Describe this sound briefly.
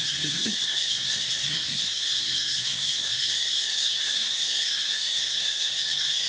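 Steady, high-pitched drone of an insect chorus.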